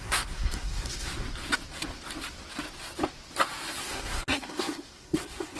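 Hands rolling and pressing soft dough on a metal plate: irregular taps and slaps, with a low wavering hum underneath.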